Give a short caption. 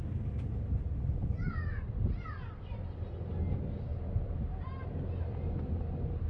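SUV engine running at a low idle with a steady low hum as the vehicle reverses slowly up to a boat trailer's hitch.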